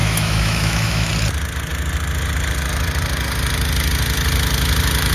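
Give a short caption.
Garden tractor engine running steadily.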